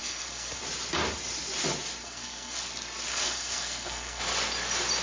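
Thin plastic shopping bag rustling as a hand rummages inside it, with two knocks, one a little over half a second in and a fainter one about one and a half seconds in.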